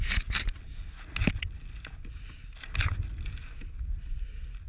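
Snowmobile running on lake ice, picked up by a mounted action camera as a low rumble with hiss and scattered knocks and clicks, with a sharp click about one and a half seconds in and a surge about three seconds in.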